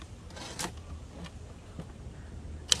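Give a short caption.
Torpedo 18B manual typewriter being typed on fast: a dense run of sharp keystroke and typebar clacks.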